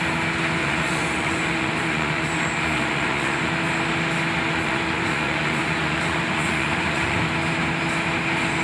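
Cabin noise of a Hino AK8 coach cruising at steady speed: the diesel engine drones at a constant pitch under the rush of tyres and road.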